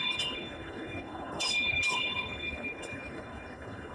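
A temple bell ringing, struck twice more about one and a half seconds in. Each strike rings on with a clear tone that slowly fades.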